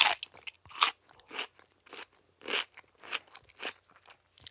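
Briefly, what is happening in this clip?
Crisp cucumbers being bitten into and chewed.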